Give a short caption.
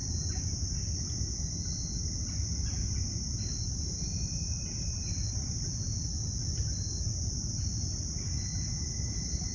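Steady chorus of insects: a continuous high trill with faint regular pulses, over a low, even rumble.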